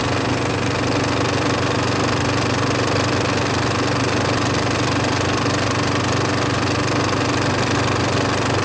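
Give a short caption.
Film projector running: a steady mechanical whirr with a low hum and a fine, even clatter.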